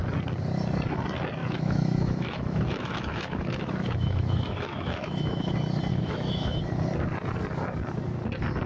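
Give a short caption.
Bajaj Pulsar motorcycle engine running as the bike is ridden, its note rising and falling with the throttle, with wind noise on the microphone.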